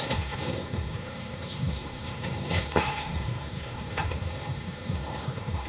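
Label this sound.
animal call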